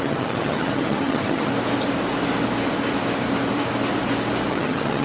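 Flux pen tip rubbing faintly along a solar cell's busbar, soft scratchy ticks with a sharper one near the end, over a steady low electrical hum.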